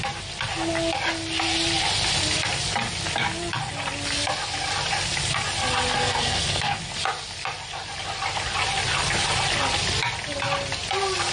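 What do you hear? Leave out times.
Butter sizzling as it melts and foams in a frying pan, the first step of a roux for béchamel sauce. A metal spoon stirs it, clinking and scraping against the pan.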